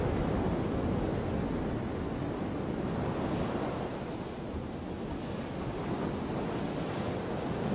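Steady rushing roar of water and wind as the spray from underwater explosion plumes falls back into the sea, with wind buffeting the microphone. No sharp blast is heard; the sound eases a little around the middle.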